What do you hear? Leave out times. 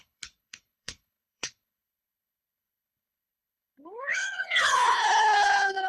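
A child's imitated drumroll.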